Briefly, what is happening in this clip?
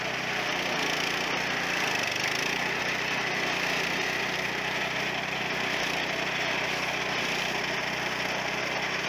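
Walk-behind mini corn harvester's small engine running steadily under load, with the crackling noise of maize stalks and ears going through the picking head.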